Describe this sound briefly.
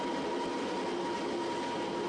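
Small animal feed pellet mill running steadily while pressing feed into pellets, a loud, even machine noise with a steady high hum through it.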